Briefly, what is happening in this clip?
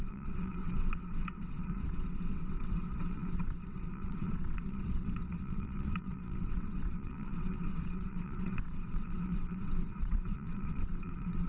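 Steady wind and road noise from riding a Fuji Newest 3.0 road bike, picked up by a handlebar-mounted camera.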